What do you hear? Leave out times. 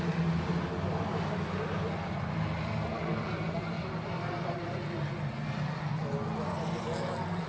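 A pack of Lightning Rods race cars lapping the oval together, their engines blending into a steady low drone that rises and falls a little as they pass, with voices over it.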